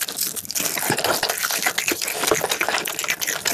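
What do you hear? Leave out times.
Close-miked chewing of a mouthful of fried rice and spicy marinated crab: a steady run of wet smacking and crackling mouth sounds.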